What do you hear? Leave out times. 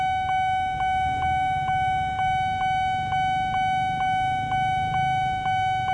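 Railway level-crossing warning bell ringing rapidly and steadily while the barrier is down, the sign that a train is approaching, over the low rumble of road traffic and motorbikes.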